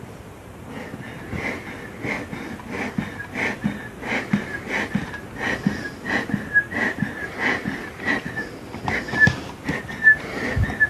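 Hand-pumped rubber bellows horn on a homemade tin-can fog machine, squeezed again and again. Each squeeze gives a short, faint, wheezy whistle as air is forced out through the can's nozzle, about one and a half times a second.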